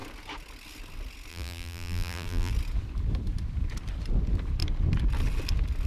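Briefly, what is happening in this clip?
Full-suspension mountain bike (2013 Tallboy LTc) descending a rocky dirt trail. The tyres rumble over the ground while the bike rattles and knocks over bumps and rocks.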